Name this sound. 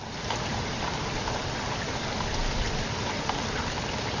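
ambient noise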